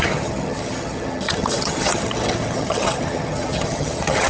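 Plastic-wrapped bundles of firewood being handled and set into a wire shopping cart: the wrap crinkles and the wood and cart give a few light knocks and clicks, with a short rustle near the end.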